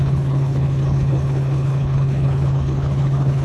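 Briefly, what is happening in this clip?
Helicopter engine and rotor drone heard from inside the cabin during take-off, a loud steady low hum.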